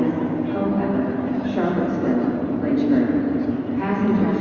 W 33rd St, New York, NY, United States - At Moynihan Train Hall
At Moynihan Train Hall. Sounds of passengers rushing to the Amtrak train.